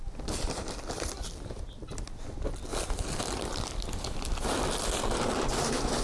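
Crinkling and rustling of packaging being handled, irregular and scratchy, loudest in the second half.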